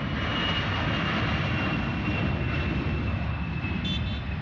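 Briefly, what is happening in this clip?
Airbus A320's twin turbofan engines at takeoff power as the jet rolls and climbs out.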